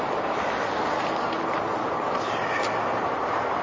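Steady outdoor city background noise, with a few faint, irregularly spaced taps.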